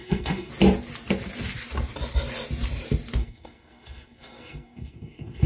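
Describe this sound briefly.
Hand wiping a bathroom sink basin with a cloth: irregular soft rubbing scuffs and small knocks.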